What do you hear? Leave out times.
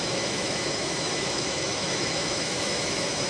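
Blue Angels F/A-18 Hornet's twin jet engines running as the jet sits and taxis: a steady jet roar with a thin high whine.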